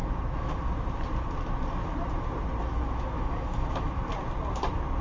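Freight cars rolling past on yard track: a steady low rumble with sharp clicks every second or so as the wheels cross rail joints.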